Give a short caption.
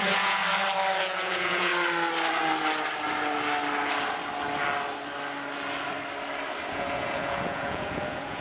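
Twin pusher-turboprop business plane passing on the runway.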